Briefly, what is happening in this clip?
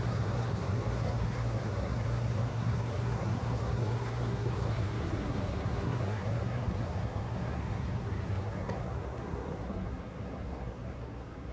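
Ford F-550 Super Duty truck engine idling with a steady low hum.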